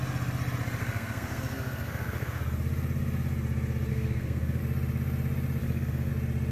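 John Deere zero-turn riding mower's engine running steadily at working speed as the mower cuts tall grass.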